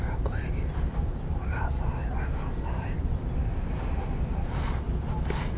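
A man whispering close to the microphone, with two breathy hisses near the end, over a steady low rumble.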